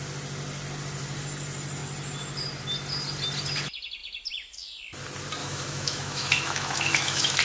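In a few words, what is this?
birds; frying oil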